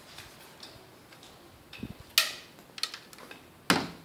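Plastic latch and aluminium frame of a mosquito screen being handled: a few sharp clicks and clacks in the second half, the loudest about halfway and just before the end.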